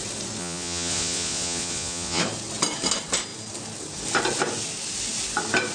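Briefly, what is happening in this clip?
Julienned tomato frying in hot oil with browned onions and whole spices: a steady sizzle.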